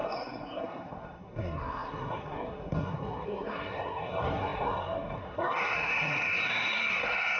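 Gym scoreboard buzzer sounding one steady blast of about two seconds near the end, starting and cutting off abruptly. Before it, a basketball bounces and sneakers squeak on the hardwood court over crowd chatter.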